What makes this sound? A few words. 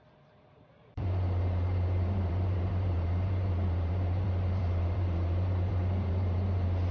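diesel locomotive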